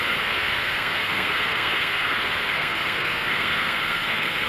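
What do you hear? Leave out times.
Tecumseh 12 hp riding-mower engine running steadily on a newly fitted replacement carburetor, while its idle stop screw is being set.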